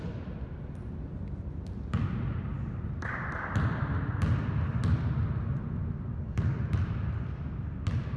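A basketball being bounced on a gym floor as a player dribbles at the free-throw line: about ten sharp, irregularly spaced bounces.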